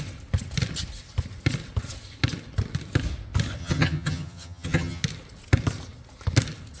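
Basketball bouncing on a hard court, mixed with players' sneaker footsteps: a run of irregular thuds.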